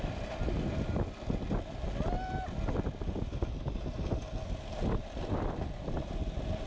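Pulley wheels running along the steel cable of a small hanging cable-car cage, a steady rumbling whir with a thin whine and rattling of the metal frame. A brief shout about two and a half seconds in.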